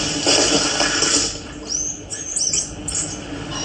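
Edible dormouse (Glis glis) giving a short run of faint, high-pitched squeaks about halfway through, heard through a television's speaker.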